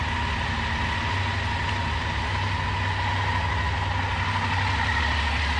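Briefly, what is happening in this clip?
BMW F750GS 853 cc parallel-twin engine idling steadily, with a steady high tone running alongside the low engine note.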